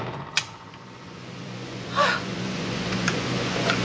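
The echo of a 7.62×51 shot from an IWI Galil ACE pistol dying away in an indoor range booth, over the steady hum of the range ventilation. A sharp click comes about half a second in, a brief voice sound around two seconds, and another small click near the end as the gun is cleared.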